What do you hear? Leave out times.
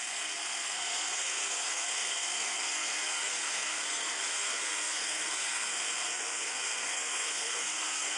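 Electric craft heat tool (embossing heat gun) switching on and running steadily, a continuous rush of hot air used to dry a wet layer of black gesso.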